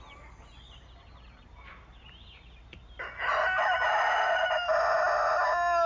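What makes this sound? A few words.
rooster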